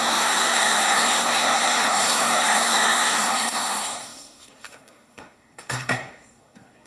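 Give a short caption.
Heat gun running with a steady blowing hum, heating the edge of an iPad Air 2 to loosen its fused glass-and-LCD screen from the back panel.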